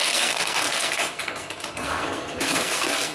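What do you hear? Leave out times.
Steel ladle stirring soupy noodles in a black iron kadai, clinking and scraping against the pan at irregular moments.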